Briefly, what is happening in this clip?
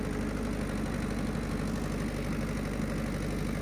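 Four-cylinder diesel engine running steadily at idle with its valve cover off and the rocker gear exposed.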